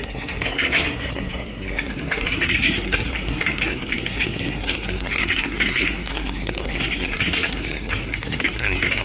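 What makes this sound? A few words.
campfire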